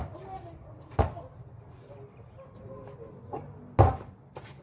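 Basketball hitting a concrete court: a handful of sharp bouncing knocks, the loudest about four seconds in, with faint voices between them.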